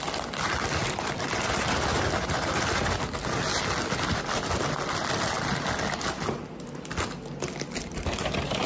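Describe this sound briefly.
Crinkling and rustling of a takeout food wrapper being handled and opened, with short sharp crackles throughout.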